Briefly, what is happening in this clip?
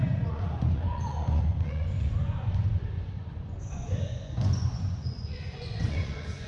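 Basketball bouncing on a hardwood gym floor during a game, with players' and spectators' voices shouting and echoing in the large hall.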